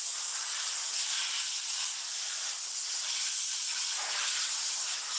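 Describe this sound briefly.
Steady loud hiss, strongest in the high range, holding at a constant level with only slight brief dips.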